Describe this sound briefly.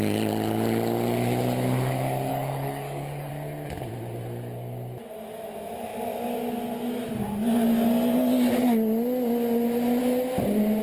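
Rally car engine at high revs, shifting through the gears with its pitch stepping and rising between shifts.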